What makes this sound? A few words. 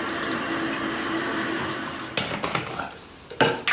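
running water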